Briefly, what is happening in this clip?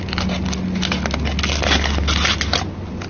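Thin foil wrapper being peeled and crinkled off a chocolate surprise egg: a steady run of small, irregular crackles and rustles.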